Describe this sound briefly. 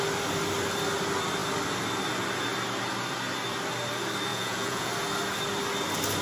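Freshly serviced Hoover Anniversary bagged upright vacuum cleaner running steadily as it is pushed back and forth over carpet, a constant motor whine over a rush of suction air.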